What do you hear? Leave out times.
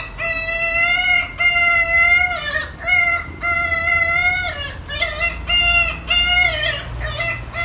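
A bird calling over and over: a few drawn-out calls.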